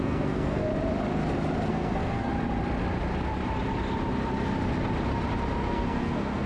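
Go-kart running at speed on an indoor track, heard from the driver's seat: a steady whine that rises slowly in pitch as the kart speeds up, over a constant rumble.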